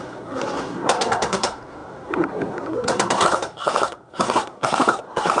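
Airsoft rifles firing on full auto in several short bursts of rapid, evenly spaced cracks. The bursts come closer together over the last three seconds.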